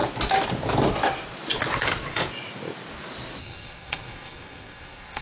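Plastic Blu-ray case and its wrapping being handled: a quick run of sharp clicks and snaps in the first couple of seconds, then a few scattered clicks.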